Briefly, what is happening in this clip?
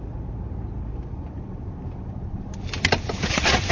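Steady low road and engine noise from inside a moving car.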